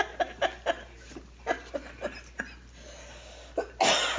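A woman laughing in quick repeated pulses that die away over the first second or so, then a loud cough about four seconds in.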